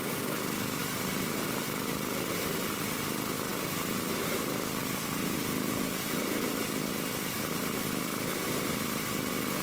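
Siberian cat purring softly and steadily while being stroked, the low rumble swelling and easing with each breath.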